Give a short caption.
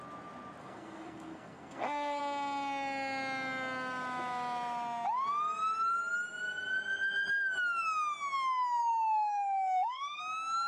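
Emergency vehicle warning devices on responding fire apparatus.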